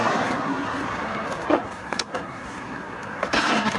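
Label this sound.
car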